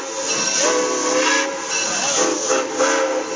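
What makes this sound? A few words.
steam locomotive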